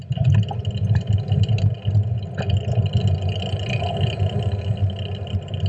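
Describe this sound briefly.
Wind rumbling on a handlebar-mounted GoPro's microphone with road noise while riding a fixed-gear bicycle along a street.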